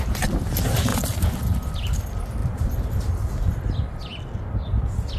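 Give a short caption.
Wind rumbling on the phone microphone, with scattered faint clicks and a few short, faint whines from the dogs.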